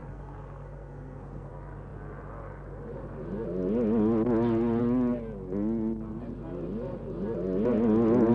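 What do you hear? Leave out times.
Motorcycle engines running under a steady bed of tape hiss and hum.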